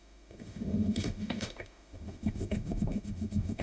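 Fingers pressing and smoothing a sticker onto a small paper planner page: paper rustling and rubbing with a few sharp taps of fingernails, starting about half a second in and loudest near the end.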